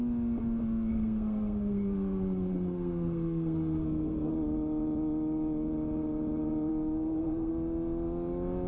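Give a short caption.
Kawasaki Ninja sport bike engine on the move, its pitch rising and falling with the throttle.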